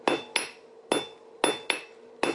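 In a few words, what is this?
hammer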